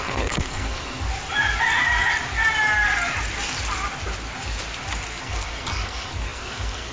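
Two sharp knocks just at the start, the second much louder. Then, about a second in, a rooster crows once for about a second and a half.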